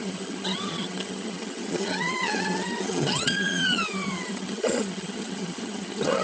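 Kitten meowing faintly three times, high-pitched, the last call the longest and falling in pitch, followed by a few short soft noises.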